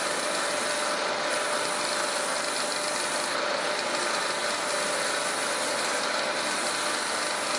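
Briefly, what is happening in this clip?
Wood lathe running steadily while sandpaper is held against the spinning teak plate: a continuous rubbing hiss over the lathe's even hum.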